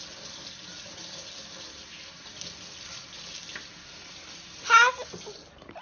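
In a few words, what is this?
background hiss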